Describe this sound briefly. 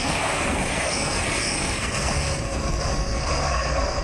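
A train passing at speed on the East Coast Main Line: a steady, loud rush and rumble of wheels on rail.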